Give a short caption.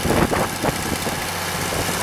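International Hydro 100 tractor's six-cylinder diesel engine idling steadily.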